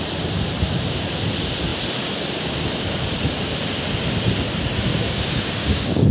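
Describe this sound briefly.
Steady, even rush of a waterfall plunging into its pool.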